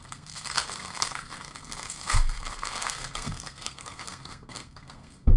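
Packaging crinkling and cardboard rustling as a trading-card box is opened by hand and the pack inside is lifted out. There are two dull thumps, about two and a half seconds in and again near the end.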